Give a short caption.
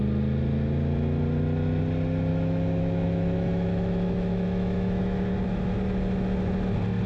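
Yamaha MT-10's crossplane inline-four engine running under load, its pitch climbing and falling again and again as the throttle is opened and closed.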